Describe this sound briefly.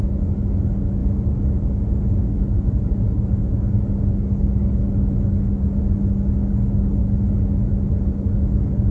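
Steady low drone of a container ship's machinery under way.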